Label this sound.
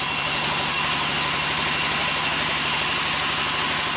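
band saw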